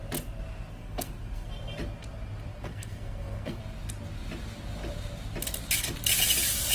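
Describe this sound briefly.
ACA Boxr home espresso machine running on test after a control-board repair.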